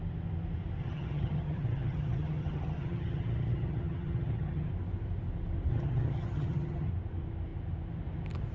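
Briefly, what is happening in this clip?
Steady low rumble of tyre and road noise heard inside the cabin of a Tesla electric car driving through a road tunnel.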